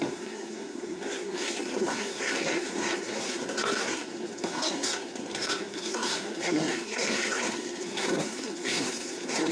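Metal spoon stirring and scraping a spiced onion-and-tomato masala in an aluminium pot, with irregular clinks of the spoon against the pot over the sizzle of the masala frying, and a steady hum underneath.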